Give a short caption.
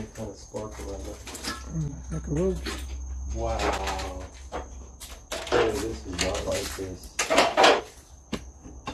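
Crickets chirring in one steady high tone, under footsteps crunching and sharp knocks on scattered debris.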